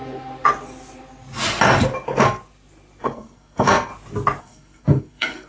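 Wooden cutting board knocking against a blender jar as chopped pieces are tipped and tapped into it: a string of uneven sharp knocks and clinks, the loudest about two seconds and four seconds in.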